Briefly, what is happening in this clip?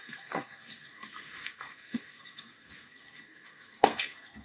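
Fried chicken pieces tipped into a steel kadai of garlic sauce and stirred with a steel spoon: repeated irregular clinks and scrapes of metal on the pan, over a faint steady hiss.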